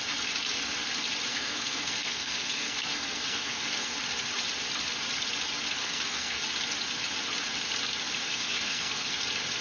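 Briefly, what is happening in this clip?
Water rushing into the tub of a Maytag Centennial top-load washer through its fill valve as the delicate cycle begins filling.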